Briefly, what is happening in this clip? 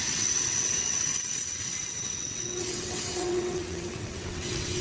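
Freight cars rolling past close by: a steady rumble and clatter of steel wheels on the rails, with thin wheel squeals that come and go several times.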